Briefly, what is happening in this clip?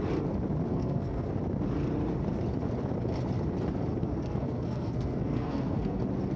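1972 Ford Bronco off-road race truck's engine running hard under heavy road and wind noise, its revs rising and falling as it is driven.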